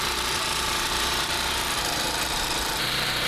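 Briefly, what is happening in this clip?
An engine running steadily at idle.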